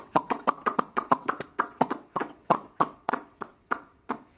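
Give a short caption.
A toddler's mouth smacking wetly while eating a piece of apple.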